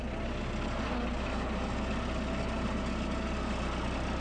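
Kubota compact tractor's diesel engine running steadily at idle, with a faint steady whine over it.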